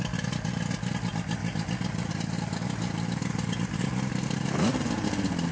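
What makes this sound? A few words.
outboard motor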